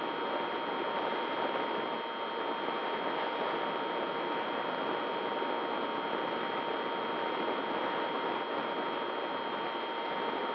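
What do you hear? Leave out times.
Onboard audio of a radio-controlled model plane in flight: the electric motor whines steadily at a constant throttle over a rush of air.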